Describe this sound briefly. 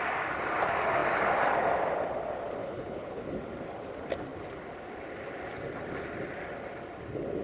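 The Sulzer diesel engine of a 060-DA (LDE 2100) locomotive running as it slowly approaches hauling an intermodal freight train.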